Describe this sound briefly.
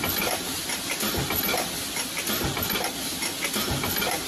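Choctaek C1300 aluminium foil container press with a four-cavity mould running automatically at about 60 strokes per minute.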